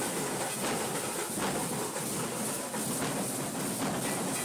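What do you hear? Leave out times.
A troupe of jaydhak, large double-headed drums beaten with sticks, playing a dense, unbroken beat together with clashing hand cymbals. The cymbals ring bright over the drums, and it is loud throughout.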